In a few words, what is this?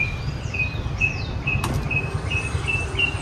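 bird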